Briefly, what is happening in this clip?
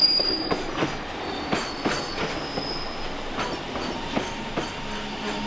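Freight train passing through, its wagons rattling and wheels clicking over the rail joints.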